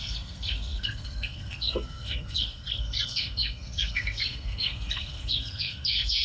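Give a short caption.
Pied fantail calling.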